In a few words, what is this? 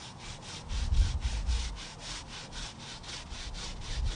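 brush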